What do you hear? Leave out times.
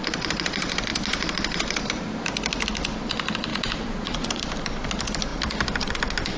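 Typing sound test on a stock Yunzii IF98 full-size mechanical keyboard with Gateron Yellow linear switches: fast continuous keystrokes and space bar presses.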